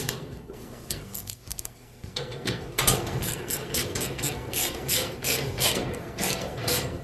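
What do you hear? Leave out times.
Ratchet wrench clicking in quick runs, with short pauses between them, as bolts are driven in to secure a grill's sheet-metal bottom panel to its frame.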